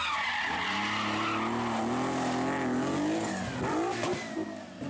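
Classic Porsche 911 rally car's air-cooled flat-six revving hard through a corner, tyres scrabbling on loose gravel and dust. The engine note climbs for a few seconds, drops about three and a half seconds in, and fades near the end.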